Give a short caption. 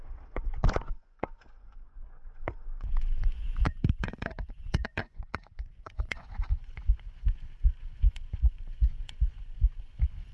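Mountain bike riding fast down a rough dirt singletrack, picked up by a camera mounted on the bike or rider: tyres rumbling over the ground with a constant rattle of sharp knocks and clicks as the bike goes over roots and bumps.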